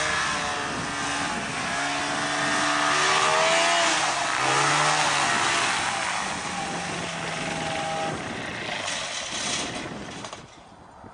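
Small ski-equipped propeller plane's engine running at high power with its pitch rising and falling, over a steady rush of propeller noise, as it powers the plane out of sticky mud. The sound drops away about ten and a half seconds in.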